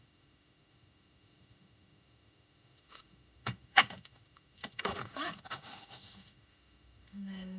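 Hands working fabric glue and lace trim on a paper pocket at a craft desk: mostly quiet, with two sharp taps about three and a half seconds in and a stretch of handling after them. A short hummed note comes near the end.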